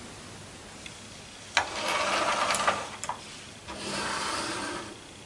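Hands handling tools on a wooden tabletop: a click, then about a second of rubbing and scraping, another click, and a second short stretch of rubbing.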